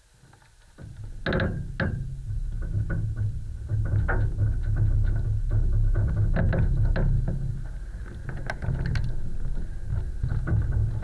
Pakruojis, Lithuania, flag stick
Pakruojis manor. a flag stick in the wind. recorded with contact microphones